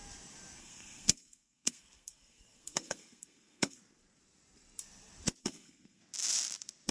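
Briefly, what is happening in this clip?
Fireworks going off: a run of separate sharp bangs.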